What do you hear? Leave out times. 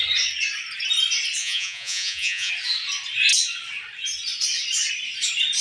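A colony of budgerigars chirping and chattering continuously, many birds' calls overlapping without a break.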